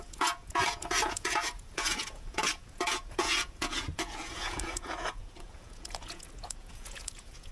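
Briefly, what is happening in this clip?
A metal ladle scraping and clinking against cooking pots while a thick stew is poured and scraped from one pot into an aluminium pot, with liquid splashing.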